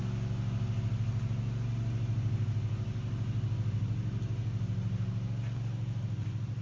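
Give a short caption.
A steady low mechanical drone, like a running motor.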